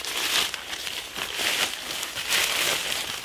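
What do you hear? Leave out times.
Crinkling and rustling of a tarp groundsheet being unpacked and spread out over dry leaves.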